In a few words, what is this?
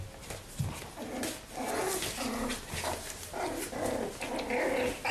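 puppy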